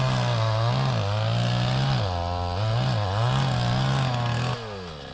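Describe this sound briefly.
Chainsaw cutting wood, its engine note wavering as the chain bites and eases, with a few brief drops in speed.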